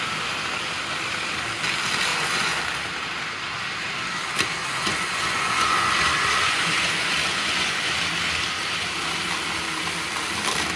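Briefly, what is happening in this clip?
HO scale model trains running on sectional track, a steady whirring and rolling of small motors and wheels that swells a few times as trains pass close.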